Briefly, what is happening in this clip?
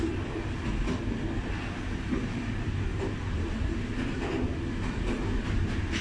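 Railway passenger coach running on jointed track: a steady rumble of wheels on rails with scattered clicks and knocks as the wheels pass rail joints and points.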